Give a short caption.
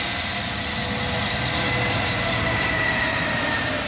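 Freight train passing a level crossing at speed.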